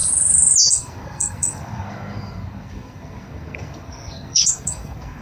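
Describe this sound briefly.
A caged saffron finch (jilguero dorado) singing in four short bouts of quick, high, repeated chirping notes.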